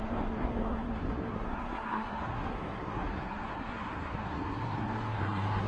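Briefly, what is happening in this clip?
Cars passing on a road: steady tyre noise that swells and fades a few times.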